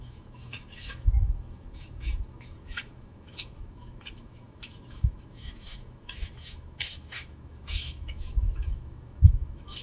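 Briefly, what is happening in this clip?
Pencil scratching on paper in quick, irregular strokes, with a few soft low thumps between them.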